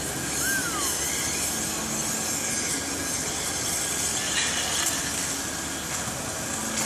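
An oxygen lance burning a hole through a steel shaft, making a steady rushing hiss. A brief falling squeal sounds about half a second in.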